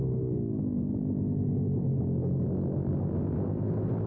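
Kayo TT 140 pit bike's single-cylinder four-stroke engine heard from on board, its revs dropping over the first second as it slows into a corner. It then runs rough and noisy for a few seconds before settling into a steady note near the end.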